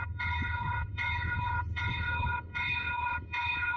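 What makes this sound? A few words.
crossing bell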